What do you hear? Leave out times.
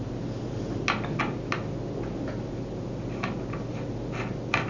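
Brass air fitting being screwed onto the air inlet of a pneumatic sealant gun's grip.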